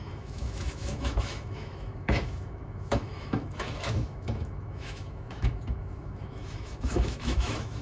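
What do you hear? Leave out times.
Kitchen knife cutting raw chicken thigh into pieces on a plastic cutting board. The blade knocks on the board at irregular intervals, between soft rubbing as the meat is pressed and moved by hand.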